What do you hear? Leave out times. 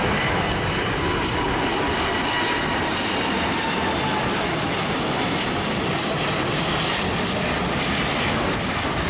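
Jet engines of a Boeing 787 Dreamliner climbing out after takeoff and passing overhead.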